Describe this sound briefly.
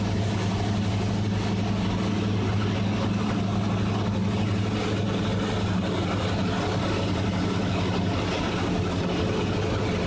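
Cessna 172's piston engine and propeller droning at a steady pitch, heard from inside the cockpit, with a hiss of air over it.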